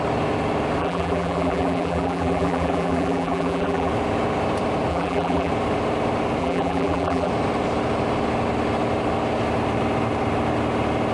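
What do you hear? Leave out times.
Piper Arrow's piston engine and propeller droning steadily, heard inside the cockpit with rushing air noise beneath it.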